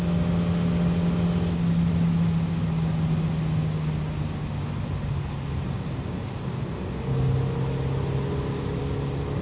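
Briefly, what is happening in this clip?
Kia cee'd GT's 1.6-litre turbocharged four-cylinder engine pulling hard, heard inside the cabin over tyre and road noise.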